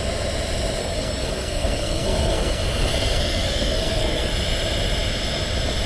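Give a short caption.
Diesel engines of heavy road-building machinery running steadily.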